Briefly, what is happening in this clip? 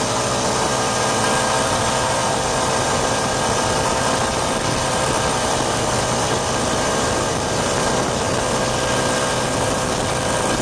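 Vintage Ski-Doo Olympique snowmobile's two-stroke engine running steadily while riding, its pitch drifting gently up and down with the throttle.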